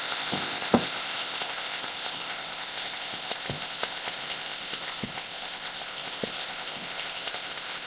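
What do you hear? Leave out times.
Marinated pork strips frying in oil in a 2-litre marble-coated electric multi-purpose pot: a steady sizzling hiss with frequent small clicks and pops, while a wooden spatula turns the pieces.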